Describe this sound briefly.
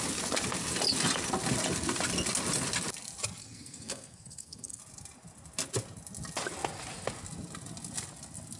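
A fire being lit in a small titanium wood stove: kindling handled and rustled.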